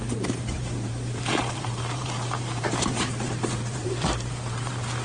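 Hands tearing open a soft chocolate-filled cake: faint crackling and three light ticks over a steady low hum.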